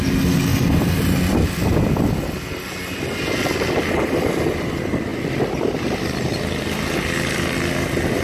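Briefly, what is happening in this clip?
Engine of a large riding lawn mower running steadily while it cuts grass across the park lawn.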